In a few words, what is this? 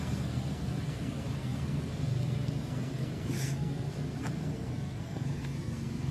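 bus engine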